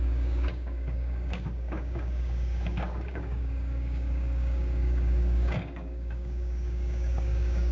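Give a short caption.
Hitachi Zaxis crawler excavator's diesel engine and hydraulics working under load as the bucket pushes and scoops mud into a ditch.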